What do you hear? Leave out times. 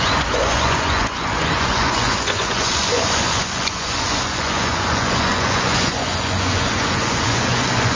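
Prosciutto-wrapped pork loin sizzling over charcoal on a hibachi grill, with a few clicks of metal tongs on the wire grate as it is turned.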